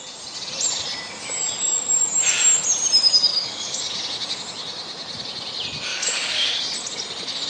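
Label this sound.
birds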